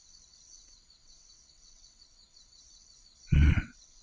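A faint, steady, high-pitched chirring background, then near the end one short, deep vocal sound from a man.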